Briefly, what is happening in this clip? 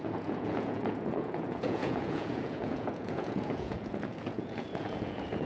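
Many fireworks rockets and firecrackers going off all over a city at once.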